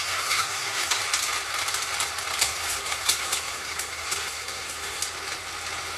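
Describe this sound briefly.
Electric countertop blender running on speed 2, crushing ice cubes and banana.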